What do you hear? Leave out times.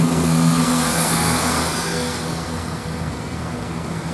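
Class 171 Turbostar diesel multiple unit pulling away from a station platform, its underfloor diesel engines running under power with a steady low hum.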